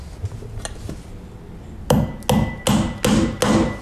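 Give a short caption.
A quick series of sharp hammer taps on a shoe.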